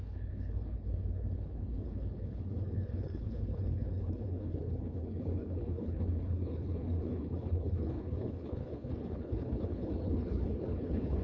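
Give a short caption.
Passenger train cars rolling past close by, heard from an open coach doorway as a loud, dense rumble and rattle.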